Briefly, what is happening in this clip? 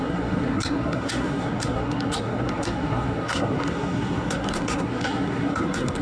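Hand file scraping and clicking against the edges of a 3D-printed ABS plastic knuckle duster in short, irregular strokes, with a steady background noise underneath.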